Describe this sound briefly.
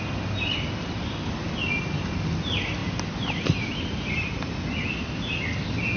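Outdoor garden ambience with birds chirping continuously, many short quick calls.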